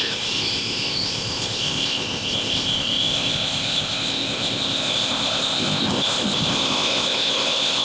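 Battery-powered Power Wheels Rhino ride-on toy driving over grass, its electric motors and gearboxes giving a steady high whine that grows louder as it approaches.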